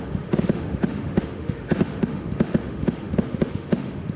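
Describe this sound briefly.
Fireworks display.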